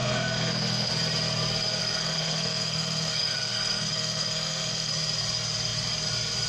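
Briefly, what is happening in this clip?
Electric motor rig running: a battery-driven DC motor spins a rewound washing-machine motor used as a generator, which powers a 300 W washing-machine universal motor.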